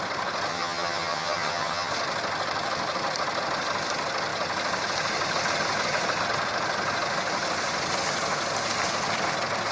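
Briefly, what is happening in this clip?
Ford 3000 tractors' three-cylinder engines running steadily.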